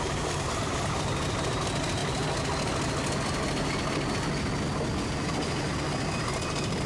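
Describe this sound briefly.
British Rail Class 50 diesel locomotive's English Electric V16 engine running under way close by, with wheels rumbling and clacking over the rail joints.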